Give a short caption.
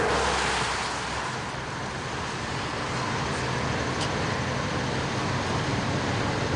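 Steady low hum of vehicle engines running with road noise.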